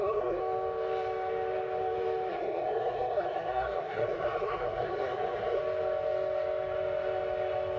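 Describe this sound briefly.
Steam whistle of the C56 steam locomotive.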